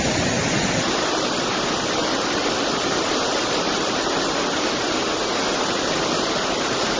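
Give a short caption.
Steady rushing of a river in flood, a continuous hiss of water with no distinct events.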